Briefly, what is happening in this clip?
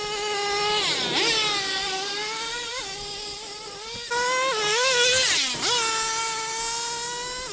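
Traxxas T-Maxx nitro RC monster truck's small two-stroke glow engine running at high revs, a high-pitched steady note that drops and climbs again several times as the truck slows and speeds back up.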